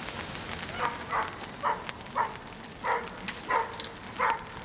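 Steady rain with scattered drop ticks, and an animal giving a run of seven short calls about half a second apart, starting about a second in.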